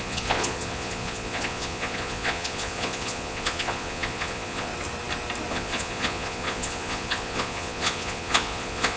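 Irregular metallic clicking of a ratchet wrench and tools on the power steering pump bolts as they are loosened and backed out, roughly two to four clicks a second with uneven pauses.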